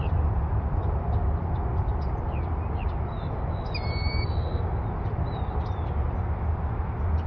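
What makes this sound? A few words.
birds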